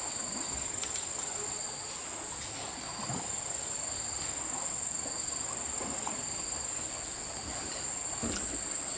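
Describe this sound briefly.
Insects calling outdoors.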